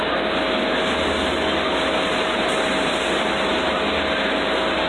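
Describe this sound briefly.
Steady machine noise: a constant hiss with a single steady whine, with a few faint ticks and knocks over it.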